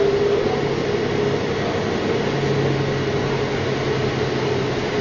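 Inside a 2012 New Flyer Xcelsior XD40 diesel transit bus under way: steady running drone of the engine and drivetrain with road noise, and a whine that holds near one pitch and sags slightly.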